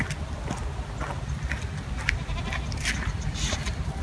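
Baby domestic goats bleating faintly, over a low rumble of wind or handling noise.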